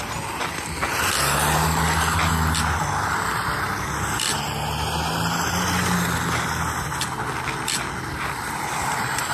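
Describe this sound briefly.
Tamiya XV-01 electric 1/10-scale RC rally car sliding and spinning on loose dirt, its tyres scraping and scrabbling through the surface.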